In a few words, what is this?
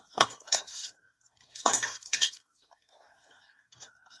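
knocking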